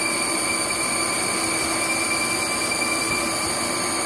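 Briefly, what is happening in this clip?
Metal lathe running with its cutting tool turning a workpiece.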